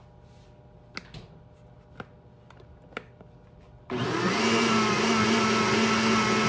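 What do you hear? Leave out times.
A few faint clicks.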